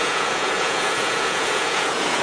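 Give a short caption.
Handheld MAP gas torch burning with a steady hiss as it warms a seized stud in an aluminium wheel hub.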